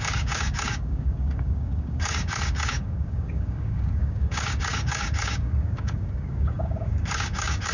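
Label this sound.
camera shutter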